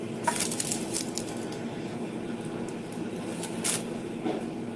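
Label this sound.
skewer in batter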